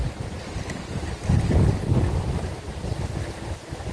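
Wind buffeting the microphone in uneven gusts, a low rumble that swells about one and a half seconds in.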